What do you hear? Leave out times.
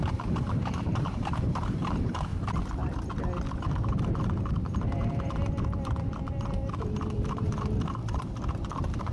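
Hooves of a four-in-hand team of spotted ponies clip-clopping on a tarmac road at a trot, a dense, steady run of overlapping hoofbeats.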